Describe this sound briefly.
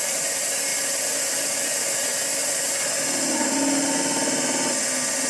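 Cylinder-boring machine running its boring bar through a cylinder of a Ford Model A cast-iron block on the final pass to 30 thousandths oversize: a steady high hiss and whine.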